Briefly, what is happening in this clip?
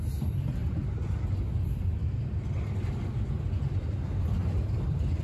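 Double-stack intermodal well cars rolling past on the rails: a steady rumble of steel wheels on track.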